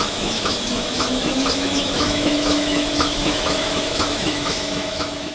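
DelaVal milking robot running: its pulsators tick evenly about twice a second. A steady machine hum comes in about one and a half seconds in.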